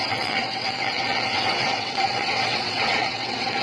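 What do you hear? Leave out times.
400B automatic-feed circular cold saw for metal tube running steadily, a continuous mechanical hum carrying a few steady tones.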